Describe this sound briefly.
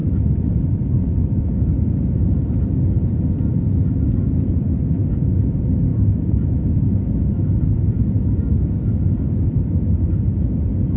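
Airliner cabin noise during the descent: a steady, even roar of the jet engines and airflow heard from a window seat, with a faint steady hum. A few brief clicks sit over it.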